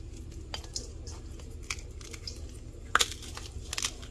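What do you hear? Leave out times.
Hands crushing dry, crunchy dyed powder blocks in a bowl: irregular sharp crunches and crumbly crackles as the blocks break apart and the fragments are squeezed, over a steady low hum.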